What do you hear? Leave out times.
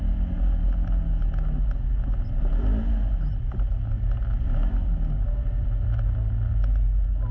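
Polaris RZR side-by-side's engine running under throttle over a steady low rumble, its pitch rising and falling several times as the throttle is worked.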